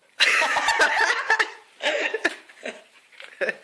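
A person laughing in breathy bursts: one long burst, then a shorter one about two seconds in.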